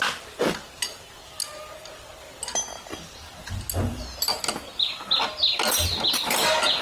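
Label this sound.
diesel engine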